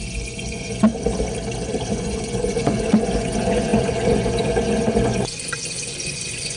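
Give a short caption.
Aquarium water and pump noise heard through a camera submerged in the tank: a steady, muffled hum and water rush, with a few sharp clicks.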